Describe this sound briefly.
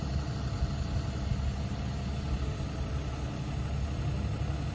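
Diesel engine of a 16-ton rough-terrain crane running steadily at low revs, a continuous low rumble.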